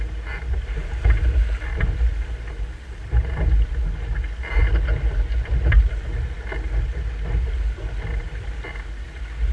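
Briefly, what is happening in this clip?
Wind buffeting the microphone and water rushing along the hull of a Musto Skiff sailing fast downwind under spinnaker through chop.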